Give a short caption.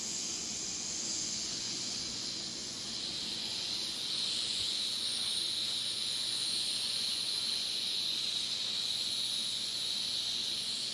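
TIG welding arc on carbon steel pipe making a steady high hiss while filler rod is fed in, with a steady low hum underneath.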